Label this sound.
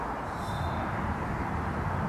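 ambient noise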